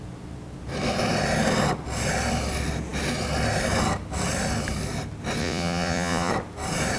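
A steel bench chisel's bevel rubbed back and forth on a wet diamond sharpening plate: about six faint rasping strokes, roughly one a second, starting about half a second in. It is honing the bevel.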